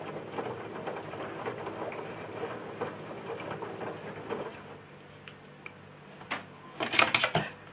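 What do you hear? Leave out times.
Kittens' claws scraping and ticking on a scratching post as they climb it, in scattered short bursts.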